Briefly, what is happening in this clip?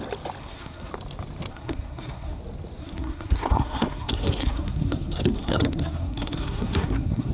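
A speckled trout being reeled in and netted beside a fishing kayak.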